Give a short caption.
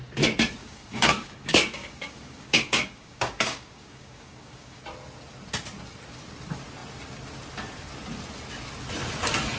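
Metal ladle clanking and scraping against a wok as fried rice is tossed and stirred, a rapid run of sharp clanks that thins out after a pause.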